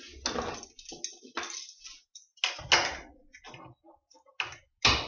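Thin sheet metal being flexed and bent by hand over the edge of a workbench, rattling and crackling as it moves, with sharp bangs about two and a half seconds in and again near the end.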